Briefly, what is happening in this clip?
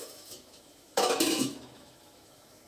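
Aluminium cooking pots and lids clattering and clinking as they are handled on a gas stove.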